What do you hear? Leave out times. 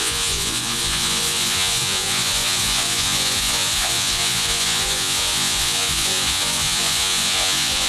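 Shredded cabbage and sliced onion sizzling steadily in a hot frying pan as they are stirred and tossed with long cooking chopsticks.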